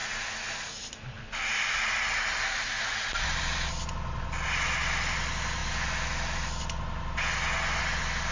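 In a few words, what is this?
airbrush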